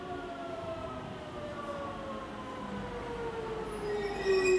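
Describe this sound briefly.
JR Central 373 series electric train pulling into the platform and braking to a stop: its motor whine falls steadily in pitch as it slows, growing louder as it nears.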